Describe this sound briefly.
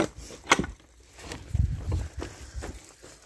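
Footsteps walking on a dirt and grass path, with a few sharp knocks and clicks.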